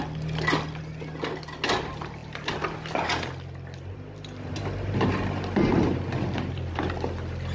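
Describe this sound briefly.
Excavator's diesel engine running steadily under irregular cracks, clinks and clattering crashes of concrete and brick rubble breaking and falling during demolition.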